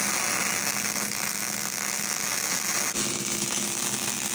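MIG welding arc from a Millermatic 185 laying a bead on a cast-iron Dana 60 axle housing: a steady, dense hiss, with a brief break about three seconds in before it carries on.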